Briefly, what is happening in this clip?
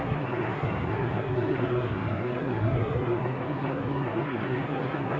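Boeing 777-300ER's GE90-115B jet engines at takeoff thrust: a steady jet noise with a steady droning tone running through it.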